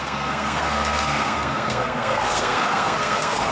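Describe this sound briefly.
Highway traffic: a vehicle passing with a low rumble.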